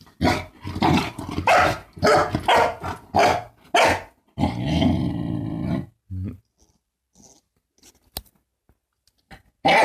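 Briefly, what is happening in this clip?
A puppy barking at a toy in play: a quick run of about seven short barks.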